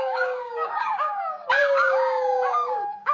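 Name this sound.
dog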